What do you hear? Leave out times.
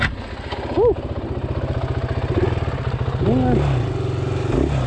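KTM 500 EXC-F dirt bike's single-cylinder four-stroke engine running at low speed.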